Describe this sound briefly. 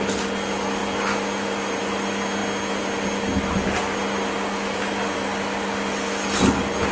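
Zelmer Aquawelt water-filter canister vacuum cleaner running steadily.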